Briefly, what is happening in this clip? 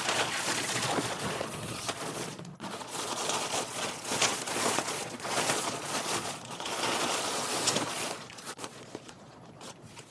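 A cardboard shipping box being opened by hand, with short tearing and scraping sounds coming in scattered bursts.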